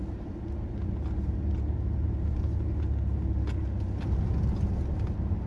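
Steady low rumble of engine and road noise inside a moving car's cabin, with a few faint ticks.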